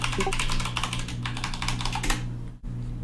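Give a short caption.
Computer keyboard typing.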